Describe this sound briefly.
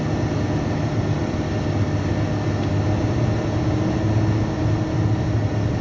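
Claas Lexion combine harvester running steadily while harvesting.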